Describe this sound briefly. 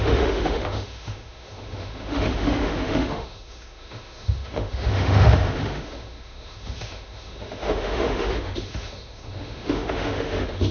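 Dry sponge caked with Comet cleanser powder, squeezed and rubbed by hand against the powder.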